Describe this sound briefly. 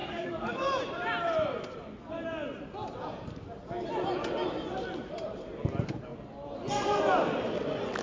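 Several voices of players and spectators calling and shouting across an open-air football pitch, overlapping so that no words stand out.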